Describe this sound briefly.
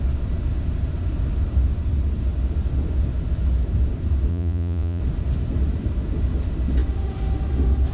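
Vande Bharat Express electric train running steadily through a station, heard from inside the coach: a constant deep rumble with a faint steady hum.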